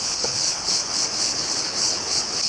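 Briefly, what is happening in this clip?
A steady, high-pitched chorus of insects chirring in a pine forest.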